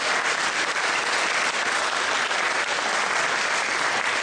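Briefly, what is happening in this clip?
Live theatre audience applauding steadily.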